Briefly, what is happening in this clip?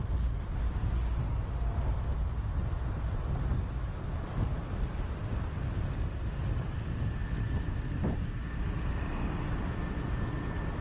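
Steady road and engine noise of a vehicle driving through city traffic.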